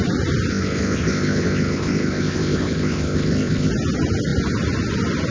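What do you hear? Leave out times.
Steady low rumble of wind on the microphone mixed with the wash of ocean surf breaking on a sandy beach.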